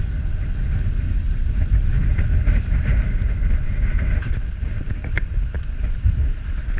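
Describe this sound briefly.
Wind and road rumble on a cyclist's camera microphone while riding.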